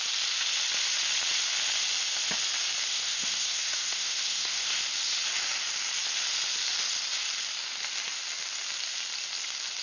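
Pork, peppers and a mushroom sizzling in oil on a hot griddle: a steady frying hiss, with a couple of faint clicks about two and a half seconds in.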